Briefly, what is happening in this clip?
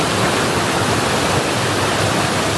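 Waterfall.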